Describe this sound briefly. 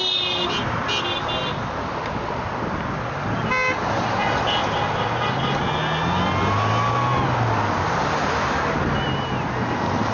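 Car horns honking over passing traffic: several horns sounding, some held and some tooted in quick repeated bursts.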